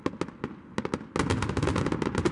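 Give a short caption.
Fireworks display finale: aerial shells bursting one after another in quick succession.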